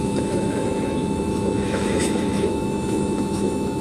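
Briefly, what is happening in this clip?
Mindray bedside patient monitor sounding the continuous single-pitch flatline tone, signalling no heartbeat, over a steady low rushing noise.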